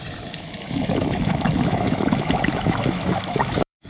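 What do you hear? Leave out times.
Underwater sound picked up through a camera housing on a scuba dive.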